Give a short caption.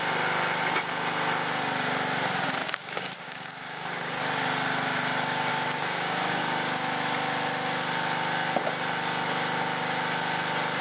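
Tecumseh engine on a hydraulic log splitter running steadily.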